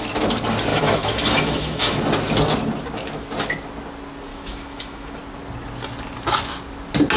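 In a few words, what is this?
kitchen tap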